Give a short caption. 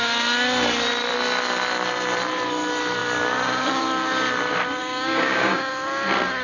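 Next-D Rave ENV 90 radio-controlled helicopter's 90-size nitro engine running in aerobatic flight, its note rising and falling continuously through the manoeuvres.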